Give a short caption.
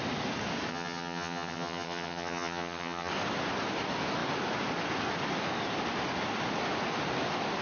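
Steady rush of flowing stream water, with a few faint clicks.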